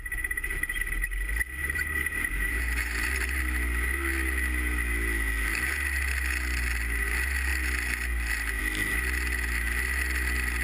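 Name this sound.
snowmobile engine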